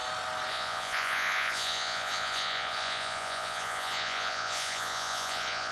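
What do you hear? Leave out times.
Steady machine whir and rushing air of equipment inside the International Space Station, with two steady tones. The hiss swells for a moment a few times.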